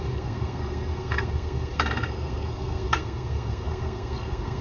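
A few short, high-pitched animal calls over a steady low hum. The longest, about two seconds in, lasts about a quarter of a second; briefer chirps come shortly before and after it.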